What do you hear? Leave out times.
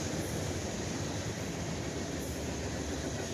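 Norfolk Southern manifest freight train's hopper and tank cars rolling past: a steady rumble of steel wheels on the rails, with occasional faint clicks.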